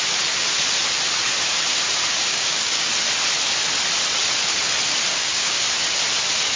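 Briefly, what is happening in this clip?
A 22 m branching waterfall pouring steadily.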